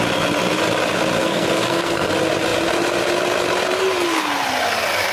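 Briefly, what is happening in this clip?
WORX WG305 14-inch corded electric chainsaw running under load as it cuts through a log, its motor pitch sagging slightly at times.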